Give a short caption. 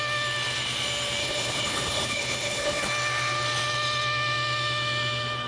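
Table saw running with a steady whine while its blade cuts along the edge of a wooden box lid held on end against the fence, raising a small panel.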